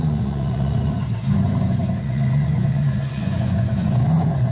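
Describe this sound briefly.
Supercar engine being revved, its pitch swinging up and down several times.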